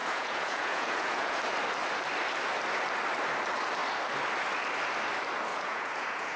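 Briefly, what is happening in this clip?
Congregation applauding in a church.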